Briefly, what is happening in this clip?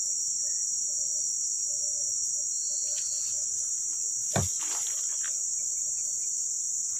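Steady, high-pitched drone of tropical forest insects.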